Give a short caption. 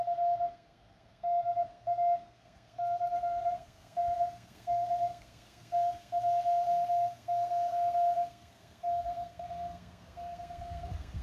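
Morse code keyed on a portable amateur radio transceiver, heard as its sidetone: one steady mid-pitched beep switched on and off in dots and dashes.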